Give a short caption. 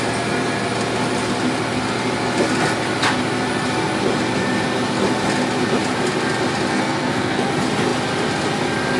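Sanriku Railway diesel railcar running along the line, heard from inside: a steady engine drone under rail noise, with occasional faint wheel clicks.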